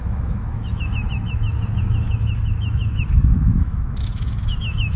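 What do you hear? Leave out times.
A songbird singing two rapid runs of short, falling chirps.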